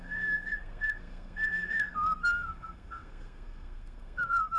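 A man whistling a tune in short notes, dropping to a lower run of notes about two seconds in, over the steady low hum of a train carriage, with a few clicks near the end.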